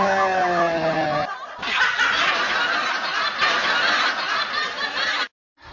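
A man and a woman laughing loudly, with a sudden cut to silence about five and a half seconds in before the laughter resumes.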